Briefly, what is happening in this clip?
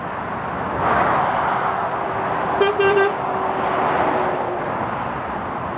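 Dual-carriageway traffic, mostly lorries, rushing past in waves. Short horn toots ring out over it.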